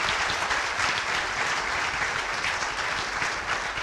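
Congregation applauding steadily, many hands clapping at once.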